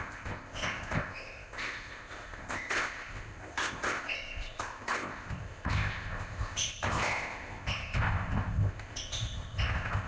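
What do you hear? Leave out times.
A squash rally: a rubber squash ball struck by rackets and smacking off the court walls in repeated sharp, irregularly spaced impacts that echo briefly, with short high squeaks from shoes on the wooden floor between hits.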